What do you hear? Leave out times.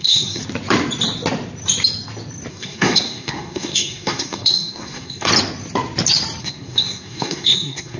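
Badminton doubles rally on a bare hard court.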